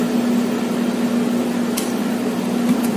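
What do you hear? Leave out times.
A steady machine hum, like an appliance or fan running, holds one even droning tone throughout. A few faint clicks of handling sound over it as the cardboard box is unpacked and the bottle is turned in the hands.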